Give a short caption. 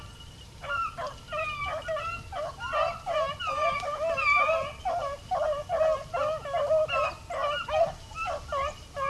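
A pack of beagles baying, many voices overlapping and calling without a break, as the hounds run a rabbit's track.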